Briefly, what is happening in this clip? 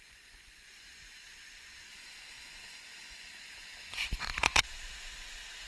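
Mountain stream and waterfall rushing, growing steadily louder as it is approached.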